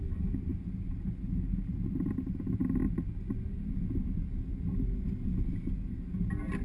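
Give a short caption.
Jeep JK Wrangler driving slowly over a rough dirt trail, its engine and drivetrain giving a steady low rumble inside the cab.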